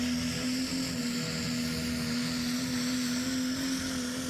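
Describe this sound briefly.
Dodge Ram's 5.9 L Cummins inline-six turbodiesel at full throttle under heavy load, dragging a weight-transfer pulling sled.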